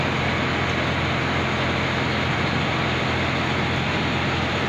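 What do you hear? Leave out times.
Kinnow orange waxing and grading machine running: a loud, steady mechanical noise of its motors and rotating brush rollers, with a constant low hum.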